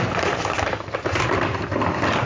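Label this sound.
paper bag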